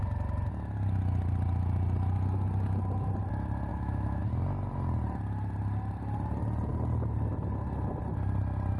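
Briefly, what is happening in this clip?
Kawasaki W800 Cafe's air-cooled parallel-twin engine running.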